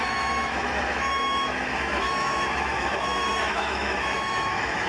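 Reversing beeper on a radio-controlled model construction vehicle, beeping repeatedly over a steady low engine-like hum.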